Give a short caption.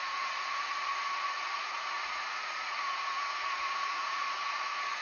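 Handheld blowtorch burning with a steady hiss and a faint, steady whistle. Its flame is being played over the outside of a red oak bowl to scorch the grain.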